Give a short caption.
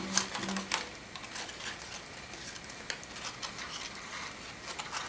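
Square origami paper units crinkling and rustling in the hands as they are slotted together into a modular kusudama: irregular light crackles and ticks.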